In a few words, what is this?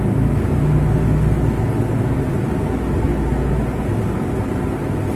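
rumble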